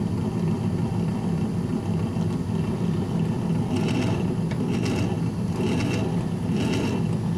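1951 RCA Victor 45-EY-4 record changer running, its AC motor turning the turntable with a steady low hum. From about three and a half seconds in, a short rustling stroke repeats about once a second, four times. The turntable is not running right.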